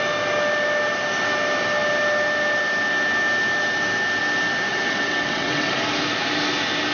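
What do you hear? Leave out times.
CNC nesting router's spindle cutting a laminated board panel: a steady high whine over a constant rushing noise from the dust extraction.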